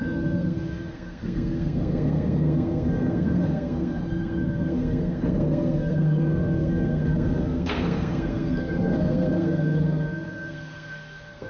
Kelham Island Museum, Sheffield, South Yorkshire, UK - River Don Engine. Kelham Island Museum
The River Don Engine. Housed within Kelham Island Museum.
Developing 12,000 horsepower, The River Don Engine is a 1905-built steam engine which was used for hot rolling steel armour plate. The engine is run for approximately two minutes every day at 12 and 2pm for visitors.
(recorded with Marantz 661 with Rode NT4)
8 May, 11:55